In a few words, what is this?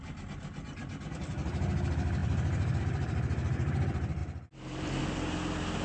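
outboard motor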